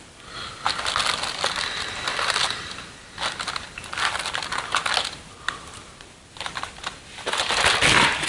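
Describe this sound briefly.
Cardboard advent calendar door being torn and pried open to get at the chocolate.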